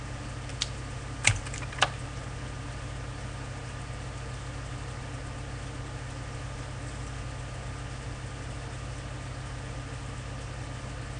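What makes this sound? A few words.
hum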